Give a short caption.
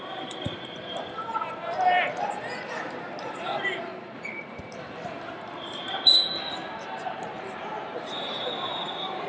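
Busy wrestling tournament hall with a constant hubbub of voices from many mats.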